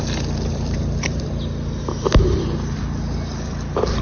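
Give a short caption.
Muffled handling noise from a covered phone microphone: rubbing and three sharp knocks.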